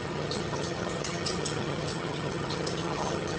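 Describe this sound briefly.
Eating sounds.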